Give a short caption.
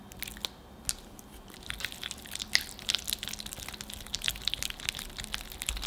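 A whisk beats softened cream cheese in a glass bowl, with wet squishing and the wires clicking against the glass.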